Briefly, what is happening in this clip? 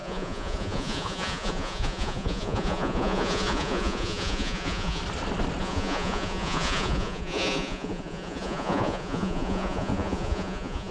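Mountain bike descending a dirt trail at speed: tyres running over the dirt, with short knocks and rattles from the bike over bumps and wind rushing on the microphone.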